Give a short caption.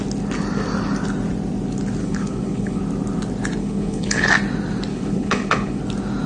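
A person chewing and crunching crisp fuchka (pani puri shells and filling).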